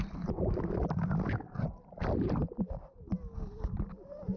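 Muffled water sloshing and irregular knocks and bumps of a waterproof camera being handled in and out of hot tub water, the high sounds dulled for most of it, with a louder burst of churning about two seconds in.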